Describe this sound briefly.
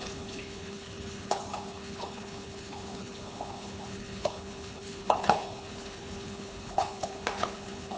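Corned beef and onions frying in a pan, with a steady hum underneath and a utensil scraping and knocking against the pan in irregular strokes as the mix is stirred.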